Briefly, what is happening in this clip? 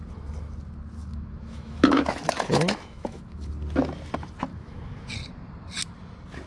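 Small trinkets and plastic toys being rummaged through in a cardboard box: scattered clicks, light clinks and cardboard rustling, with a few brief indistinct vocal sounds.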